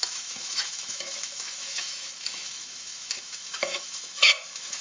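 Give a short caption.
A fork presses and scrapes boiled new potatoes against the side of a saucepan to crush them, with a few sharp clicks of the fork on the pan. Under it is the steady sizzle of trout frying skin-side down on high heat.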